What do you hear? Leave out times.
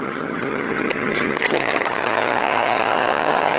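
A moped ridden in traffic, with wind rushing over the microphone and the engine running beneath it.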